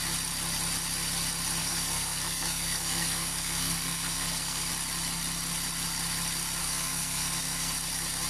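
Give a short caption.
Parkside 12 V cordless reciprocating saw, mounted under a homemade table as a precision saw, running steadily while its upright blade cuts a thin workpiece pushed against it by hand.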